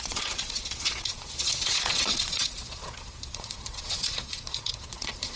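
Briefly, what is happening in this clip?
Gravel and sand of paydirt rattling and scraping in a hand-shaken classifier screen over a pan: scattered small clicks of stones.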